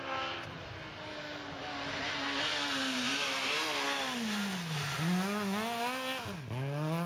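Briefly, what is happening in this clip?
Renault Clio S1600 rally cars' high-revving 1.6-litre four-cylinder engines driven hard, the pitch climbing through each gear and dropping sharply at quick gear changes.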